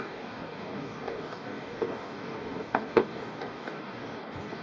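A few light clicks and taps as the bottom panel of a Singer Quantum Stylist 9960 sewing machine is pressed and shifted into place by hand. The loudest pair comes a little before three seconds in.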